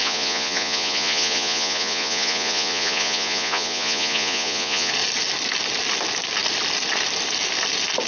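Breaded squirrel pieces deep-frying in hot oil: a steady sizzle with scattered small pops and crackles. A brief sharp squeak near the end.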